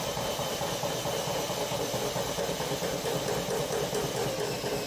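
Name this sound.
power drill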